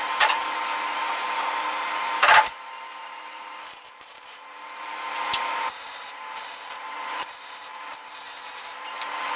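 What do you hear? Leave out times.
MIG welder stitch-welding a sheet-steel cab corner patch panel in short crackling bursts, alternating with an angle grinder and flap disc grinding down the welds.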